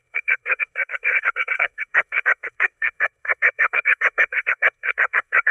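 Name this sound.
animal call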